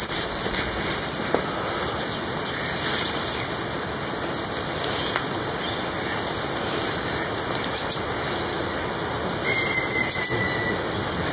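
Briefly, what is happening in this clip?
Small birds singing.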